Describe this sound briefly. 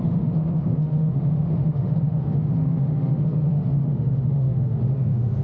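BMW R1200 GSA's boxer-twin engine running under way, with wind and road noise.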